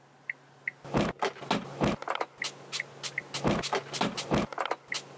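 Hazard-light flasher ticking, worked into a rhythmic beat of sharp clicks and knocks. Three short high ticks come close together, and the group repeats about every two and a half seconds.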